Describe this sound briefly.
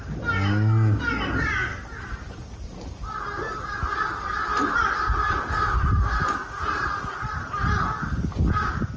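Crows cawing.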